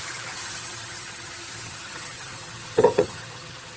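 Blended tomato, onion and garlic liquid sizzling and hissing in a hot pot of browned rice and chicken, the sizzle slowly dying down as it comes to a boil. A short clatter about three seconds in.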